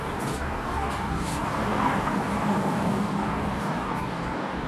Pasadena, Kalifornien, USA - LA - pasadena intersection
LA - pasadena intersection, colorado / los robles; traffic and passengers;